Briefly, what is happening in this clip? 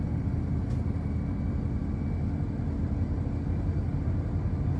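Interior running noise of a city bus on the move: a steady low engine drone and road rumble, with a thin steady whine above it.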